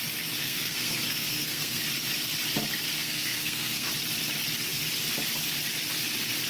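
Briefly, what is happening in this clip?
Whole round scad (galunggong) deep-sizzling in hot oil in a frying pan: a steady, dense crackling hiss over a faint low hum.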